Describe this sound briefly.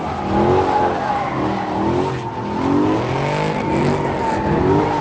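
Chrysler 300 sedan doing donuts.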